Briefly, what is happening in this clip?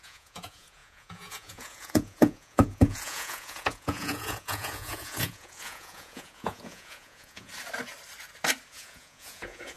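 Scattered knocks and clatters.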